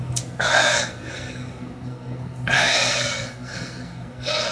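A man gasping hard for breath between gulps while chugging a can of beer, three loud gasps: about half a second in, a longer one near the middle, and a short one near the end.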